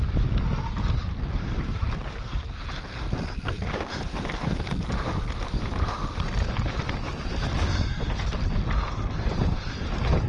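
Wind buffeting the camera microphone over the rumble of a Giant Reign full-suspension mountain bike riding fast down a rough, rutted grass track, with short knocks and rattles from the bike as it hits bumps.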